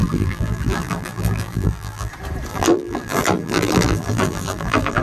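Knocks and clatter from a jug line being handled over the side of a metal jon boat, with a few sharp knocks in the middle, over a low wind rumble on the microphone.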